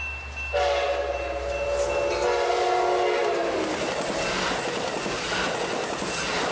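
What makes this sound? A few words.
passenger train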